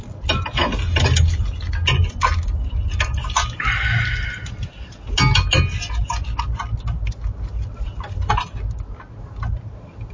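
Plastic clicks and rattles of wiring harness connectors being handled and pushed onto a Nissan Murano's transmission control module. Irregular ticks throughout, with a short scraping rustle about three and a half seconds in and the sharpest clicks about five and a half seconds in.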